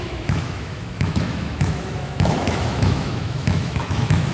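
A basketball bouncing on a hard indoor court during play: a string of sharp, irregularly spaced thuds, with players' footsteps among them.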